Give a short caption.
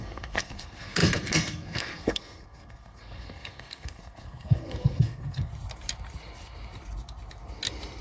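Ratchet wrench clicking in quick runs of strokes while engine mount bolts are undone, with metal tools clinking between runs.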